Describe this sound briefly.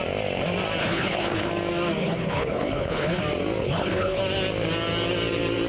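Small two-stroke vintage 100cc motocross bike engine revving hard under the rider, its pitch rising and falling again and again as it is worked through corners and down a straight.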